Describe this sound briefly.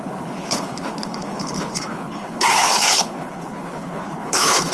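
Hand bricklaying work.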